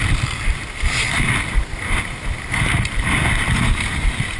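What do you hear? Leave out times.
Skis sliding and turning through powder snow with an uneven swishing hiss, mixed with wind on the microphone and a few sharp knocks.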